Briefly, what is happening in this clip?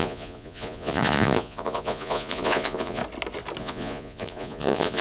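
Cardboard box being torn open by hand: fingers pick and scratch at the taped top flap, with many small clicks and crinkles of tape and card.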